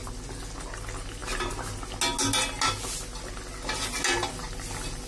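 Metal spatula clinking and scraping against a steel kadai while stirring a simmering fish curry, over the quiet bubbling of the gravy. There is a quick run of about four clinks around two seconds in and another near the end.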